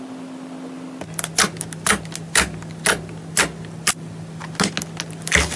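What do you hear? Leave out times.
Hands squeezing and kneading slime, giving runs of sharp crackling pops and clicks as trapped air bursts, in several separate takes with short quiet gaps between them.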